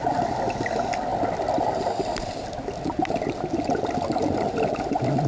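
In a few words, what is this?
underwater water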